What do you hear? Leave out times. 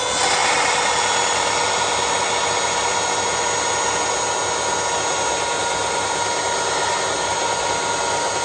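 Bosch belt sander running steadily with a motor whine.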